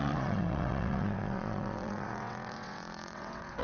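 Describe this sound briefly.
A high-performance car engine revving.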